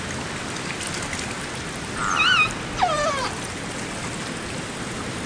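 Killer whale calls heard underwater over a steady hiss of water: a short wavering call about halfway through, followed at once by a longer call that falls in pitch.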